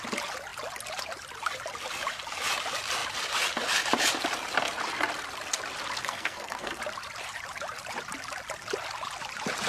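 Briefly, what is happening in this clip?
Shallow creek water running through a bazooka gold sluice and over the rocks around it: a steady trickling rush with brief splashes now and then.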